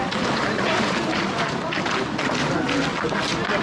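Footsteps on a paved path, irregular short steps, with people talking in the background.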